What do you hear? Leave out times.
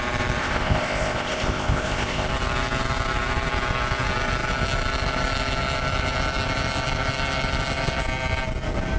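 Yamaha RX-King 135cc two-stroke single-cylinder motorcycle engine running steadily at cruising speed through a packed aftermarket 'packing power' exhaust.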